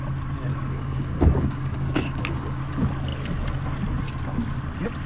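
Boat motor running steadily, a constant low hum under a hiss of wind and water, with a few light knocks.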